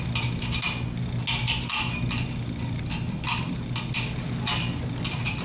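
Irregular light metallic clicks and taps, about a dozen, loudest about one and a half seconds in: an Allen wrench being fitted to the bolts of an engine's timing pointer. A faint steady low hum runs beneath.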